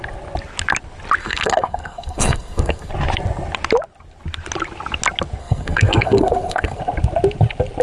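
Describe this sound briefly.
Water gurgling and sloshing around a GoPro in its waterproof housing as a spearfisher swims underwater.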